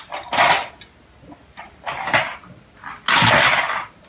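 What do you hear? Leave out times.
Plastic toys clattering and rattling as they are handled and knocked together, in several short bursts.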